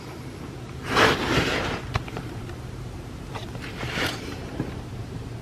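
A low steady hum, broken by a short rushing noise about a second in, a sharp click about two seconds in, and a smaller rush near the four-second mark.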